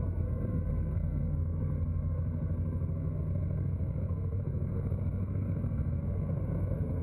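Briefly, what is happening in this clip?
Motorcycle engine running steadily while riding, with wind noise on the mounted camera.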